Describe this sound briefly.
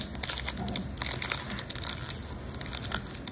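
Foil wrapper of a Pokémon Silver Tempest booster pack crinkling and crackling as it is handled, with a few louder crackles along the way.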